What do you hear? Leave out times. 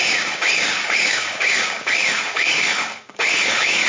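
KitchenAid mini food chopper blending garlic, herbs, olive oil and softened butter toward a puree.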